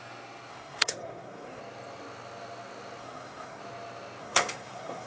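Sony CV-2000D reel-to-reel videocorder running during tape playback, a steady mechanical hum with a thin high whine. Two sharp clicks cut through it, about a second in and again about four and a half seconds in, followed by a few lighter clicks.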